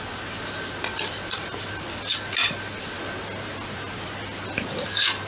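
Tarot cards being picked up and laid down on a wooden tabletop: an irregular series of short, sharp card taps and flicks, the loudest about halfway through.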